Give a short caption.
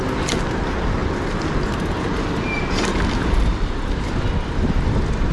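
Steady city street noise while cycling: passing car traffic over a low rumble of wind and road, with a couple of faint clicks.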